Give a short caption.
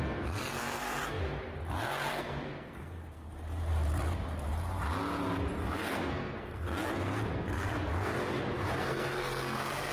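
Alien Invasion monster truck's supercharged V8 engine revving hard, the pitch rising and falling again and again as the truck drives and turns on the dirt, with brief drops in between.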